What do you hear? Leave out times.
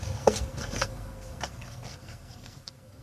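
Cardboard packaging being handled: the white cardboard insert of a tablet box is slid and lifted out, with scraping and rustling and a few sharp taps of cardboard.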